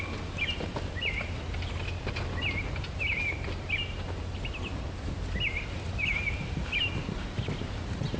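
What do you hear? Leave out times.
Hooves of a loose Quarter Horse gelding beating on arena dirt, with a small bird chirping short repeated notes in little groups of two or three.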